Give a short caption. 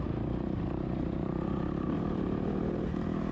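Dirt bike engine being ridden hard, its pitch rising and falling over and over as the throttle is opened and closed, with other dirt bikes running close by.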